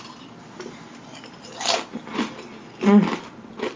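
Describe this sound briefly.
Close-up chewing and crunching of Paqui Haunted Ghost Pepper tortilla chips, with irregular crisp crunches.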